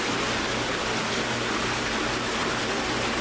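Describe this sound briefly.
Steady rush of running water at a koi pond, even and unbroken throughout.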